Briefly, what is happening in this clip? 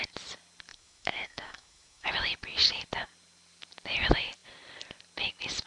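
A person whispering, speaking in short bursts throughout, with a faint steady low hum underneath.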